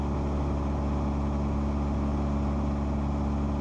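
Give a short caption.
The engine and propeller of a Cessna 172SP, a four-cylinder Lycoming, running at a steady power setting, heard inside the cabin.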